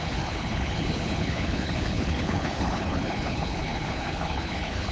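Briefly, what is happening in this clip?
Empty covered hopper freight cars rolling steadily past at close range, their steel wheels rumbling on the rails with a clickety-clack over the rail joints.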